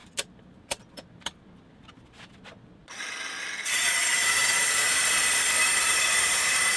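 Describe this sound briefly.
Light clicks and taps of tools being handled on a copper sheet.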